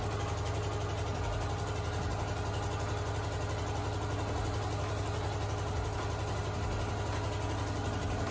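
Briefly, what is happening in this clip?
Water pump's motor running steadily with a constant low hum, circulating water for borewell drilling.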